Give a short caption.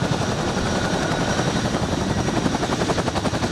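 Boeing CH-47 Chinook's tandem rotors turning with fast, even blade chop over the steady high whine of its twin Lycoming T55 turboshaft engines.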